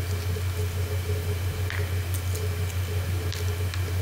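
A few faint, sharp clicks as coarse sea salt crystals are dropped one by one onto wet watercolour paper, over a low steady hum.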